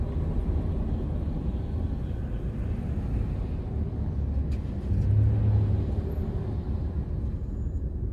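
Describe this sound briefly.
Car driving, heard from inside: a steady low rumble of engine and road noise.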